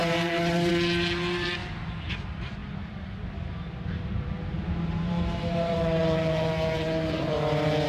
Unnamed Road, Derby, UK - British Motorcycle Grand Prix 2004 ... 125 free practice ...
British Motorcycle Grand Prix 2004 ... 125 free practice ... one point stereo mic to minidisk ... date correct ... time optional ...